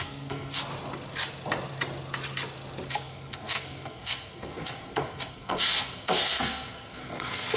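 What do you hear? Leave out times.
Wide body-filler spreader scraping over a car's quarter panel: many short, irregular strokes as filler is drawn across the dips in the panel.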